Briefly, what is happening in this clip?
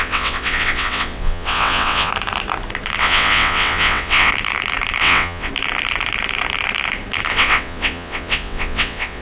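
Typing test on an Owlab Spring Alice-layout mechanical keyboard with stock TTC Wild switches and XMI-profile keycaps.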